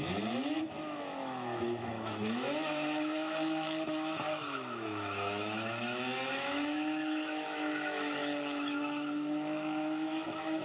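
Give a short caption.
BMW engine revved hard and held at high revs, up near the rev limiter, while its tyres spin and squeal in a smoky burnout.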